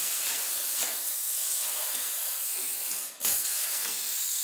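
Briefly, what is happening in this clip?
Hypertherm Powermax45 plasma torch on a CNC table cutting steel plate.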